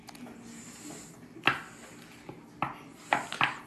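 Playing cards being handled over a wooden table: a few light, short taps and rustles, mostly in the second half, against a quiet room.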